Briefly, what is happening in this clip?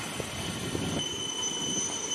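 Motorcycle riding along a rough dirt road: engine running under wind noise, rattling over the bumps, with a thin steady high-pitched tone throughout.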